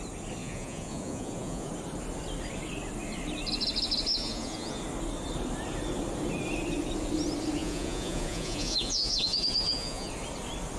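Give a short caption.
Tropical forest ambience.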